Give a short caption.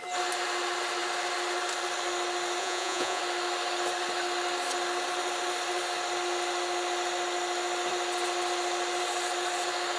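A tailor's steam-pressing setup running while a hose-fed steam iron presses cloth.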